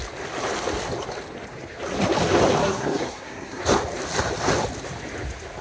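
Sea water lapping against a stone breakwater, with wind on the microphone. A couple of sharp clicks come about four and five seconds in as a fishing rod and spinning reel are handled during the retrieve.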